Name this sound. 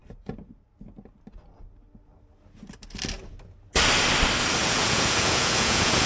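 air ratchet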